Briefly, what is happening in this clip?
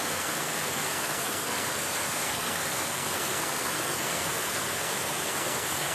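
Mountain stream rushing and splashing in small cascades over mossy boulders.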